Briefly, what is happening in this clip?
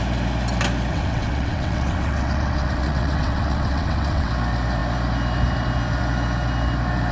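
Compact tractor engine running steadily under load as it drives a mini round baler through windrowed hay, with a couple of sharp clicks from the machinery. The sound grows slightly louder as the rig works its way along the rows.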